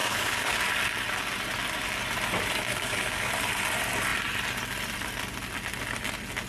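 Hot oil sizzling in a skillet as browned chicken breasts are lifted out with metal tongs, with a few light clicks of the tongs; the sizzle fades toward the end.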